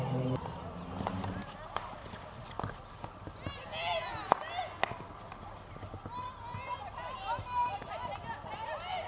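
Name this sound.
field hockey match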